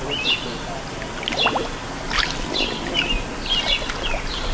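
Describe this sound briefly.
Outdoor water ambience: water sloshing and lapping.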